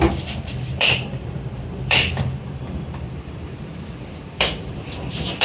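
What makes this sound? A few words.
flood light switch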